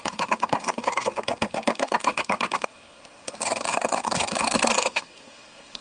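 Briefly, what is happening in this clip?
A scraper worked quickly back and forth over leftover battery adhesive inside a MacBook Pro's aluminium case.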